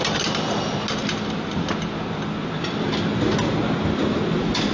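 Light clicks and metallic taps of hand tools working on an F-15's landing gear over steady hangar room noise. The clicks cluster in the first couple of seconds and come again near the end.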